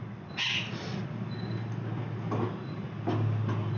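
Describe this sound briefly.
Egg-dipped bread slices frying in oil in a flat pan, sizzling.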